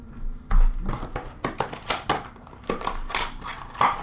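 Hands handling trading cards and plastic card sleeves on a counter: a run of light clicks, taps and rustles starting just under a second in.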